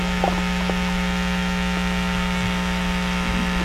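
Steady electrical hum with a stack of overtones, the strongest a low buzz just under 200 Hz, carried on the recording during a pause in speech.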